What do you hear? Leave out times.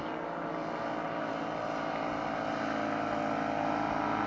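Quicksilver MX-II ultralight's engine and propeller droning in a low flyby.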